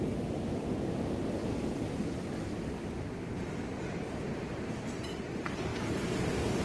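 Ocean surf: small waves breaking and washing onto a sandy beach in a steady hiss, with one wave swelling louder near the end.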